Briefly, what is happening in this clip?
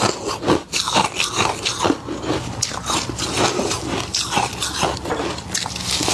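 Thick, fluffy freezer frost crunching as gloved hands scoop and squeeze it: a dense, irregular stream of soft crunches and crackles.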